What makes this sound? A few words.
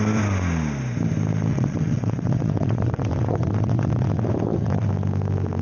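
car engine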